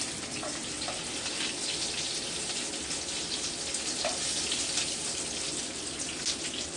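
Hot oil sizzling steadily in a frying pan of just-fried chicken pieces, with a few light clicks scattered through.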